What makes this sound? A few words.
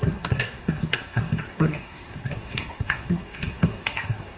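spoon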